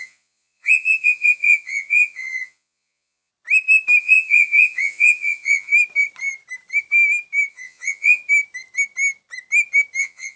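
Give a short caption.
Male grey cockatiel singing.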